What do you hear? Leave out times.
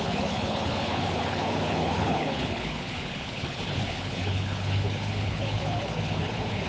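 Steady car and wet-road traffic noise heard from inside a vehicle in heavy rain.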